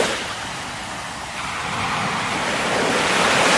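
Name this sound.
waves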